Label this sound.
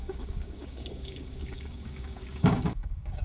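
water tap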